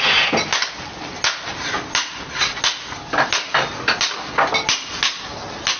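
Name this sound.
hammer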